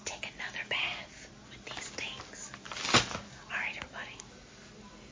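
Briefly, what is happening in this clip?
A woman whispering in a small room, with two sharp knocks.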